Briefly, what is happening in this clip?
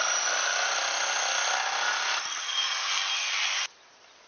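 A bird calls in two short runs of chirps.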